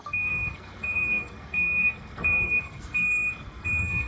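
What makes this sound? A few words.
reversing alarm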